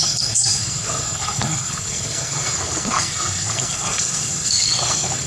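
Macaque giving two short, shrill, high squeaks about half a second apart at the start, then falling quiet.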